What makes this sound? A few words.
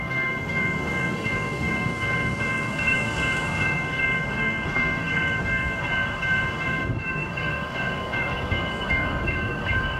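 crossing bell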